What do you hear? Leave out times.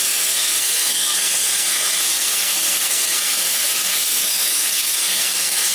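Plasma cutter cutting through a steel wheel rim as the rim is turned, a steady, even hiss of cutting air and metal.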